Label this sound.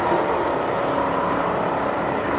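car engine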